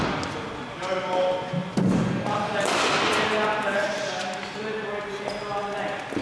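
A cricket bat striking a ball with a sharp crack about two and a half seconds in, echoing in a large indoor net hall. Lighter knocks of the ball come before it.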